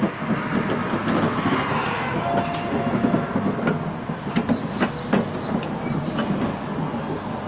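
A rail vehicle rolling along jointed track: a steady low running rumble with wheels clicking over rail joints at uneven intervals.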